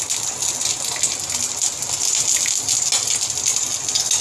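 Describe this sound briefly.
Hot oil sizzling in a non-stick frying pan around chicken nuggets and a fried egg: a steady hiss full of small crackling pops.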